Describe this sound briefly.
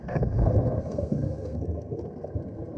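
Scuba diver's regulator breathing heard underwater.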